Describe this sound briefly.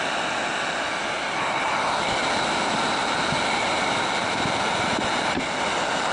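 Electric heat gun blowing steadily as it melts an HDPE filler stick into the plastic repair.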